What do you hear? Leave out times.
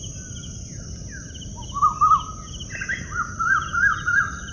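Birds calling.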